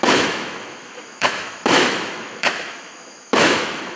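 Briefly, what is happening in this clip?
A 19-shot 1.2-inch firework cake firing.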